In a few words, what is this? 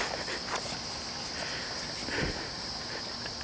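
insects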